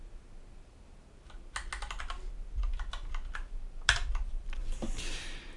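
Typing on a computer keyboard: irregular key clicks in short runs, a cluster about one and a half seconds in and another, with the loudest click, around three and a half seconds in.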